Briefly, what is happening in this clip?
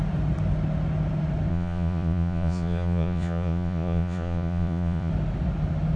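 Inside the cab of a Ford F-350 Super Duty with a Triton V10 at highway speed: a steady engine and road drone.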